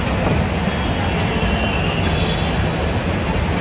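Steady low rumble of a tour bus and surrounding city traffic, heard from the bus's open upper deck, with faint voices in the background.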